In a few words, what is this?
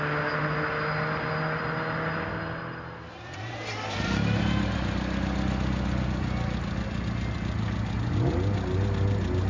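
car engine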